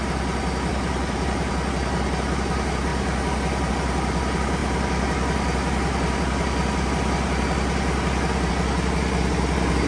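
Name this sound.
diesel engine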